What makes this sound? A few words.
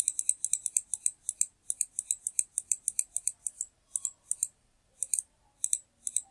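computer mouse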